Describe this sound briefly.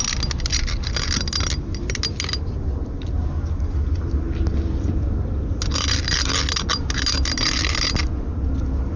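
A metal back scratcher on a pole scrapes in scratchy, faintly ringing bursts as a cat paws and grabs at it.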